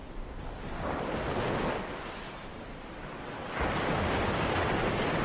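Rushing surf noise of ocean waves in two surges. The second surge comes in suddenly about three and a half seconds in and is the louder one.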